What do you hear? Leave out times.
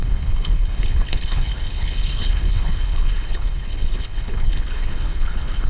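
Steady low wind rumble on the microphone.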